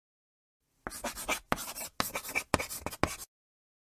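Chalk writing on a chalkboard: about five quick scratching strokes with short gaps, starting about a second in.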